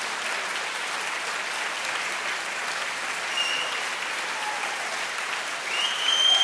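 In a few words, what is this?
applause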